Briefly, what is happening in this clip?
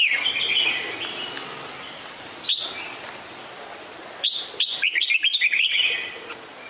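Red-whiskered bulbul calling.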